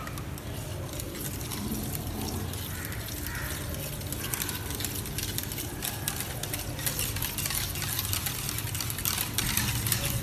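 Coil spring whisk beating custard into whipped cream in a bowl: faint, rapid clicking and scraping of the wire against the bowl.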